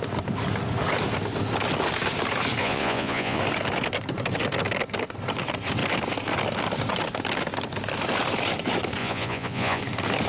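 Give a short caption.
Steady crackling and rustling noise from a police wireless microphone.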